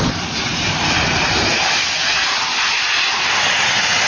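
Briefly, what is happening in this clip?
Volonaut Airbike's jet engines running loudly.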